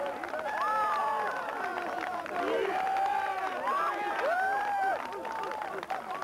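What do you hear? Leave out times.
Many voices shouting and cheering at once on the sideline during a long run that ends in a touchdown.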